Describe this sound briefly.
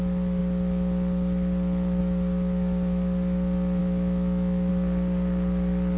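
Steady electrical mains hum: one strong low tone with a ladder of overtones above it, holding an even pitch and slowly growing louder.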